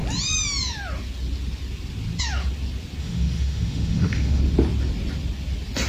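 A kitten mewing: one long high-pitched meow that rises and falls, then a shorter falling mew about two seconds in and a couple of faint brief peeps later. A burst of noise starts near the end.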